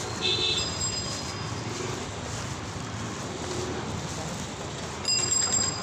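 Busy street traffic noise, with two short high-pitched sounds, one about half a second in and one near the end.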